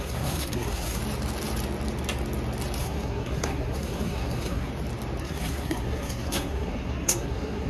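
Takeout packaging being handled: soft rustling and a few light clicks of containers and a paper bag, the sharpest click about seven seconds in, over a steady low hum.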